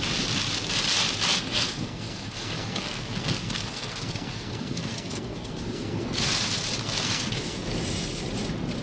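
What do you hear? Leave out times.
Hurricane-force wind and driving rain of a Category 4 hurricane.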